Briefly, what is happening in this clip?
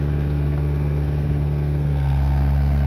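New Holland TD80 tractor's diesel engine running steadily under load as it pushes mud with its front blade.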